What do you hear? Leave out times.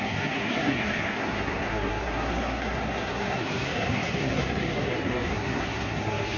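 Heavy diesel trucks, among them Hino 500 series trucks, driving past in steady road traffic, with engine noise and tyre rumble throughout.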